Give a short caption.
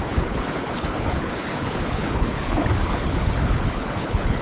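Steady rush of a creek flowing over rocks.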